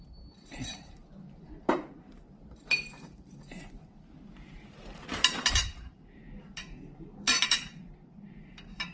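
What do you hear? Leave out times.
Small metal lawnmower blade adapters clinking together as they are handled and sorted: a string of sharp clinks spread out unevenly, a few ringing on briefly.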